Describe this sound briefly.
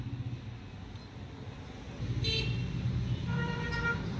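A vehicle engine running steadily.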